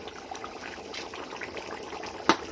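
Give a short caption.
A pot of chicken curry boiling over a wood fire.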